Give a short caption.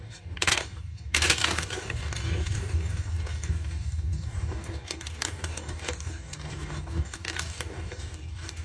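Plain white gym chalk broken and crushed by hand.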